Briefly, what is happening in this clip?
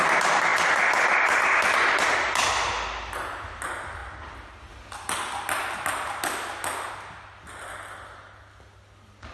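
Celluloid-type table tennis ball clicking off bats and the table in rallies, with short high squeaks from shoes on the wooden hall floor.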